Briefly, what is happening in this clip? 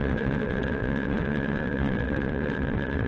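Steady rush of wind on the microphone and tyre roar from a road bike moving at race speed, with a steady high tone running through it.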